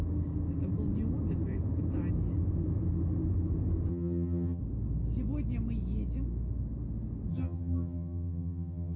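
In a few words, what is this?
car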